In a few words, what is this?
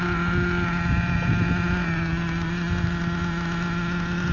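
RC car engine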